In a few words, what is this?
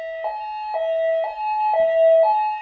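fire alarm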